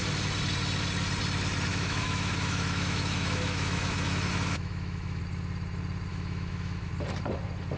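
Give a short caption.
Wood-Mizer LT15 portable sawmill running steadily, its engine driving the band blade through a pine log.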